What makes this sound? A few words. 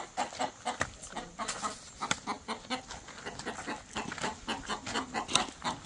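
chicken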